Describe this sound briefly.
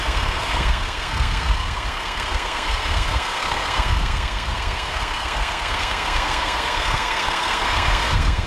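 Fire trucks' diesel engines running steadily.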